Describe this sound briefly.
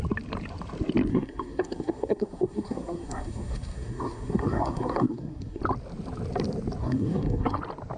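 Seawater sloshing and gurgling around a GoPro camera dipped in and out of the water beside a kayak. It sounds muffled and rumbling while submerged, with many short knocks and splashes throughout.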